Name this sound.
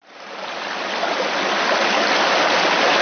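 running water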